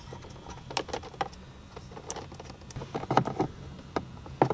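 Scattered light clicks and taps of hands working a gauge and its wiring into an A-pillar gauge pod, a cluster of them about three and a half seconds in.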